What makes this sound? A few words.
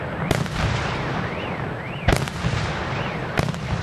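fireworks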